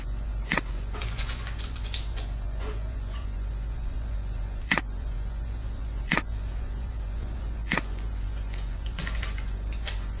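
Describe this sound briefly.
Computer mouse clicking.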